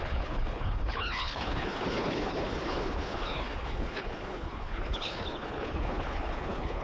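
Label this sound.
gull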